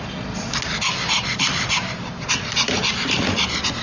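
Pomeranian (German spitz) panting, a quick run of short breaths about three to four a second.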